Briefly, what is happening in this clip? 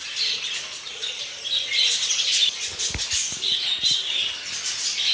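A flock of budgerigars chattering and squawking throughout, many short calls overlapping.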